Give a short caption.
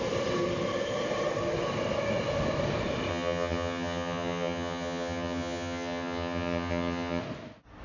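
Electric commuter train pulling out of the station, its traction motors whining in several tones that rise slowly in pitch as it gathers speed, over wheel-on-rail noise.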